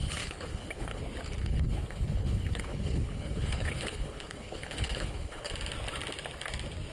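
Helmet-mounted action camera carried at a walk through tall grass: low wind rumble on the microphone, footsteps and gear rustling. A few sharp clicks stand out, one about two and a half seconds in.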